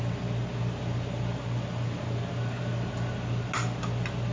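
Steady low machine hum, with a sharp click about three and a half seconds in and two lighter clicks just after it: a metal spoon knocking against a bowl while mayonnaise is scraped into it.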